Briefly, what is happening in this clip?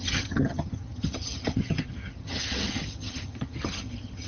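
Plastic packaging being handled, crinkling and tearing in short rustling spells, with a few light knocks.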